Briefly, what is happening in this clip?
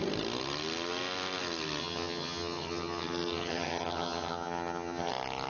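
Several speedway motorcycles' 500 cc single-cylinder methanol engines revving hard as they race round the track, their notes overlapping.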